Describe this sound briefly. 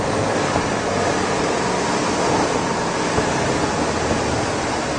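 Ford Focus ST's turbocharged 2.0 L EcoBoost four-cylinder running through a Borla exhaust with a Vibrant resonator, heard from outside the moving car.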